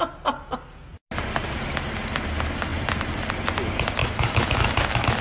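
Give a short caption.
Fireworks going off.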